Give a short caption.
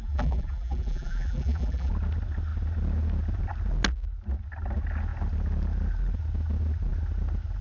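Wind buffeting the kayak-mounted camera's microphone: a loud, steady low rumble.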